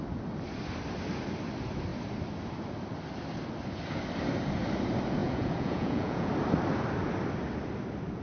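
Ocean surf breaking and washing up a sandy beach. It swells to its loudest a little past the middle, then eases.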